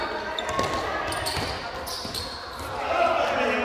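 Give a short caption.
A basketball bouncing on a gym floor during play, with voices calling out, all echoing in a large hall.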